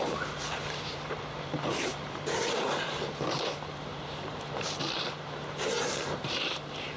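Wooden snow shovel biting into and scraping through packed snow, a series of uneven crunching strokes about one a second. A faint steady low hum runs underneath.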